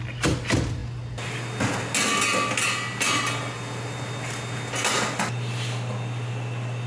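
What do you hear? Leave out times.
Stainless steel food pans clattering against each other.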